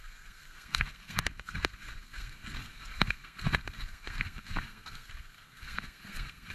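Mountain bike clattering and rattling down cobblestones and stone steps, with irregular sharp knocks from the jolts starting about half a second in over a low rumble.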